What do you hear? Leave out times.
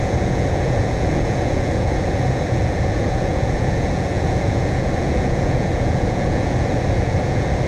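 Steady low rushing of water pouring out of a dam's outlet into the tailwater, unbroken throughout.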